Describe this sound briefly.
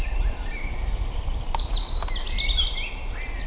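Several small forest songbirds singing at once: overlapping chirps, trills and short phrases throughout. Under them runs a steady low rumble.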